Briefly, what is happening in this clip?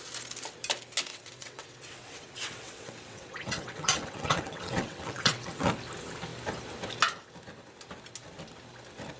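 Hot tool steel quenched in a pan of oil.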